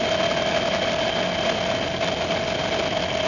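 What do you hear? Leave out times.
KTM Super Duke R's V-twin engine running steadily at cruising speed, heard from the rider's position over a rush of wind and road noise.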